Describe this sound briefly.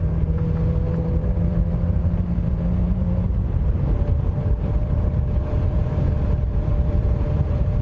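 Mk1 Mazda MX-5's four-cylinder engine running hard on track, its note stepping and gliding up and down in pitch with throttle and gear changes, over a heavy low rumble.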